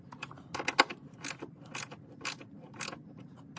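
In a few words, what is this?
ratchet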